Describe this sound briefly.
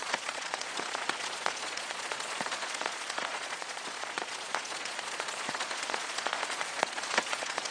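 Steady rain falling, an even hiss dotted with many small ticks of drops.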